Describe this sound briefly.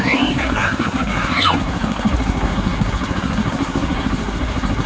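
Tractor engine chugging steadily with an even low beat.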